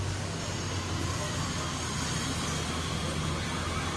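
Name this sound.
hum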